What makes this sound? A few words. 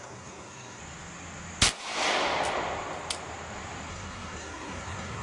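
pistol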